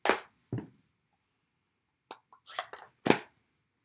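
About six short, sharp clacks and taps of craft supplies being handled and set down on a tabletop: two near the start, then a quick cluster in the last second and a half.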